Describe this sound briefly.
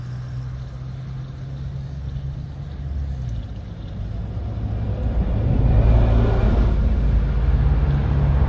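Road traffic passing.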